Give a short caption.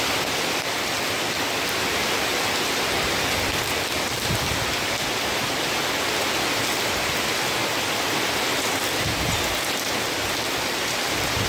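Heavy rain falling steadily, a dense even hiss of drops on roofs, leaves and wet ground.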